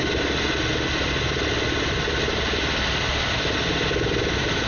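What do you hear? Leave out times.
Helicopter cabin noise in flight.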